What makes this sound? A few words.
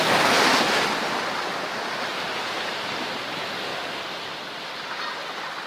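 sea waves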